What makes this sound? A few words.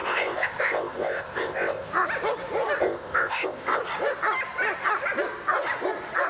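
dog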